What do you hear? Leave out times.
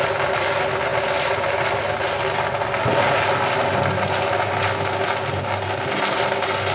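An electric foam shredding machine running steadily as it chops foam scraps into crumbs.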